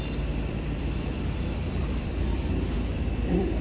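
Steady low rumble of background noise, with faint voices near the end.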